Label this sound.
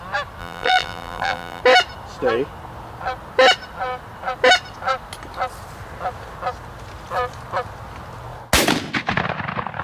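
goose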